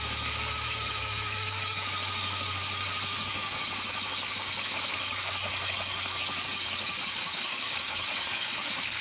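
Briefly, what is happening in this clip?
Vessel 220USB P1 cordless electric screwdriver running an 8-32 self-tapping bit into a hole in a steel electrical box.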